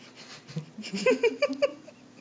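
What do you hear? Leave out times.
A house cat chirping.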